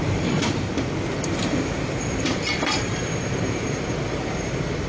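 Metal knocks from a Ford Everest 2.2 turbocharger being turned and pulled apart by hand on a workbench: one about half a second in, then three quick ones close together about two and a half seconds in, over a steady background rumble.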